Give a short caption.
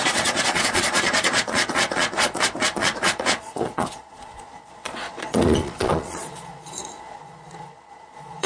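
Hand file rasping across the bevel of a small 52100 steel knife blade held in a vise.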